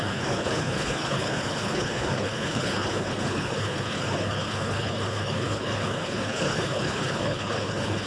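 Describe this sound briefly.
Steady running noise of a Valley Metro Rail light rail car in motion, heard from inside the car, with a low hum and a few faint brief tones along the way.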